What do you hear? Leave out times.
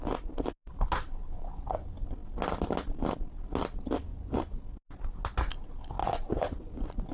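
Close-miked biting and chewing of crunchy pale blocks of dessert: dense, sharp crunching in quick runs, broken by several abrupt short silences.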